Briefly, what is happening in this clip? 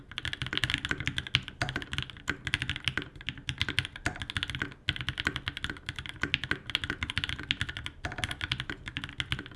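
Continuous fast typing on a CannonKeys Savage65 custom mechanical keyboard with lubed and filmed JWK Lilac linear switches, an FR4 plate and PBT keycaps: rapid keystrokes with a few short pauses.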